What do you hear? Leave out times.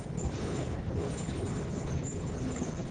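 Steady running noise inside a New Flyer XN40 natural-gas city bus under way: engine, drivetrain and road noise from the moving bus.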